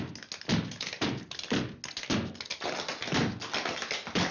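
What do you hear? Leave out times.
Clogging.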